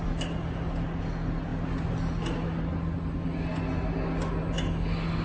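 Paper food-box forming machine humming steadily at rest, with a few sharp metallic clicks at irregular intervals as its mechanism is adjusted by hand during setup.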